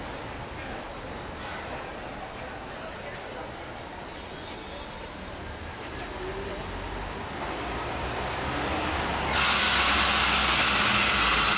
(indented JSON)
{
  "title": "Chelsea, New York, NY, USA - Chelsea Market Crossroad",
  "date": "2016-10-17 14:24:00",
  "description": "Saturday afternoon under the high line\nat a cross road with tourists surrounding",
  "latitude": "40.74",
  "longitude": "-74.01",
  "altitude": "8",
  "timezone": "America/New_York"
}